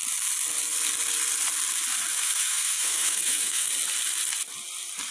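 A pollock fillet sizzling in hot oil in a frying pan of potatoes and onions as it is pressed down, a steady hiss that drops in level near the end.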